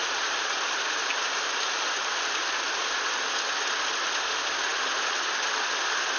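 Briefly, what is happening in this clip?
Steady rush of water flowing through a canal lock's gates and paddles, swelling louder a couple of times.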